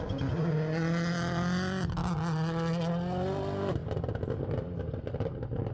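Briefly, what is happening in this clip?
Rally car engine under hard acceleration.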